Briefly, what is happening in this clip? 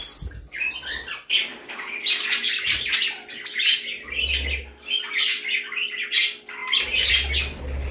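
A flock of pet budgerigars chattering and chirping continuously.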